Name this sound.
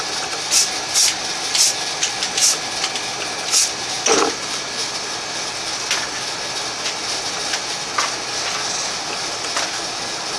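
spray paint can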